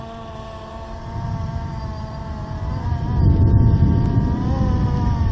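DJI Phantom quadcopter's motors and propellers in flight, heard from the camera on board: a steady buzzing whine of several tones that wavers slightly in pitch as the motors correct. Wind rumbles on the microphone, building about one and a half seconds in and strongest near the middle, as gusts make the drone wobbly.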